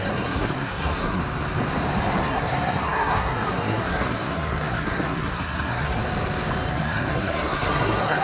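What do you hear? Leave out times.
Steady wind rushing over the microphone of a scooter riding at road speed, with the scooter's small engine running steadily underneath.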